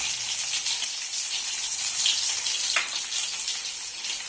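Crushed ginger and garlic with mustard seeds sizzling and crackling in hot sesame oil, with one sharp click about three seconds in.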